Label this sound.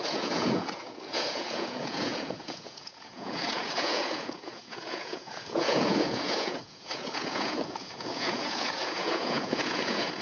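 skis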